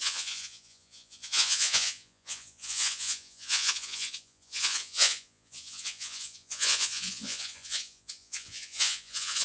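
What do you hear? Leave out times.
Small plastic sachets of round diamond-painting drills crinkling as they are handled one after another, in short irregular bursts.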